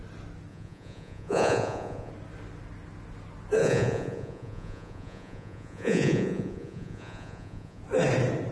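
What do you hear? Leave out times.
A person's heavy, forceful breaths during kettlebell exercise.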